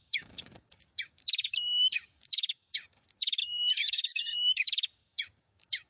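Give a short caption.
Prenjak songbird calls in a noisy, agitated chattering series.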